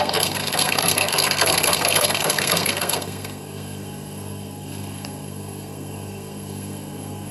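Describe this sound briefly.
Domestic sewing machine stitching cotton fabric in two runs.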